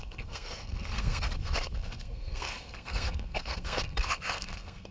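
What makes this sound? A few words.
digging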